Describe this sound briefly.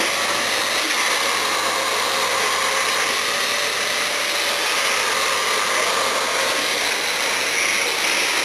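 Canister vacuum cleaner running steadily while its hose nozzle is drawn over a cat's fur; the motor's hum wavers a little in pitch now and then.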